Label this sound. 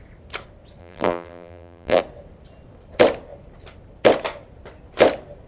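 airsoft pistol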